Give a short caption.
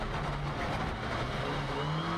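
Ford Cortina's engine at speed, heard from inside the cabin. The engine note rises and falls repeatedly.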